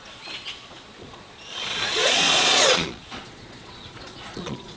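Cordless drill running in one burst of just over a second, its pitch wavering, then stopping abruptly.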